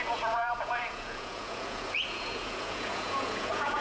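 Street background noise with a few voices in the first second over a steady traffic hum, and a short rising chirp about two seconds in.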